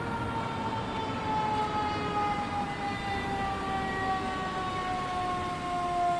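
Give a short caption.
Fire engine's mechanical siren, a Federal Q type, winding down: one long wail that falls slowly and steadily in pitch, over the hiss of road traffic.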